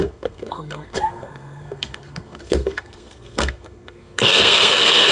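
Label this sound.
blender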